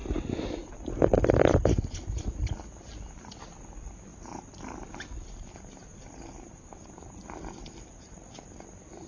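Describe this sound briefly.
Tabby kitten purring close up while it nuzzles and licks at bare skin, with scattered faint clicks and rubbing.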